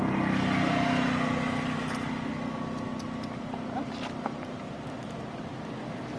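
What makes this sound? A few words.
vehicle engine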